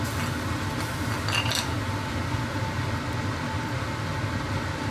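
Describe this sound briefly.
Freshly grilled oysters sizzling in their shells over a steady low hum.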